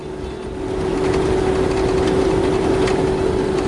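Engine and road noise of a military convoy vehicle heard from on board, with a steady whine over a rough rumble, getting louder about a second in.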